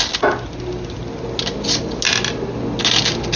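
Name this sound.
macaroni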